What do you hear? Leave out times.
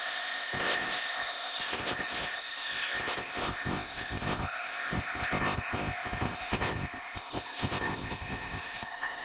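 Kjellberg SmartFocus 200 plasma torch cutting steel plate.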